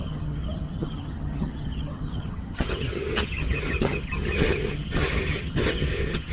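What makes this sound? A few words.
insects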